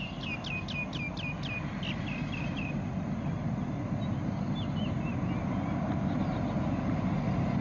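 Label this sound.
vehicle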